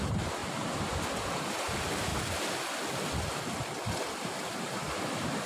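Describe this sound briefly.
Sea surf washing and breaking below a rock cliff, a steady rushing noise, with gusts of wind buffeting the microphone.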